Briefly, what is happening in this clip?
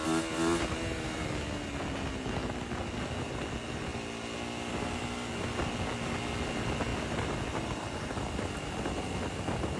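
Motorcycle engine running while being ridden, its pitch rising and falling with the throttle.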